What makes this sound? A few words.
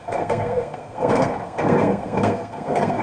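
clay scraping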